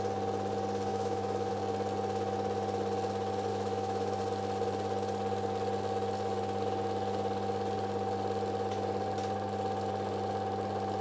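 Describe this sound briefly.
Film projector running, a steady mechanical hum and whine with an even rattle of the film mechanism.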